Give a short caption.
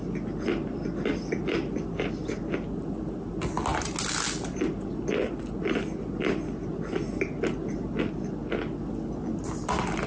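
Biting and chewing a big piece of Georgia white dirt (kaolin clay): irregular sharp, dry crunches, some louder than others.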